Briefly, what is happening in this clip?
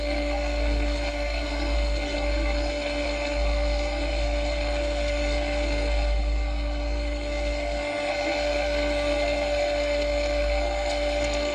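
John Deere tractor running steadily under way, a constant engine drone with a steady whine and a low rumble over a dense mechanical rattle.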